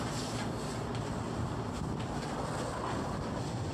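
Steady rushing noise in a self-serve car wash bay, with a foam brush scrubbing a soapy car's side panels.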